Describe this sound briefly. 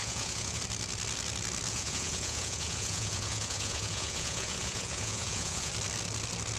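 Two nitro Funny Car engines idling loudly and steadily on the starting line after their burnouts, as the cars back up and stage.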